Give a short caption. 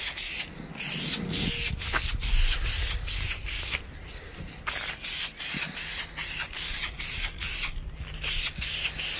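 Aerosol spray can of flat black vinyl and fabric dye hissing in many short passes, with brief breaks between them, as a coat is sprayed on.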